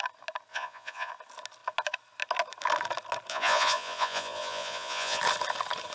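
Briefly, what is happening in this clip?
Canoe being paddled.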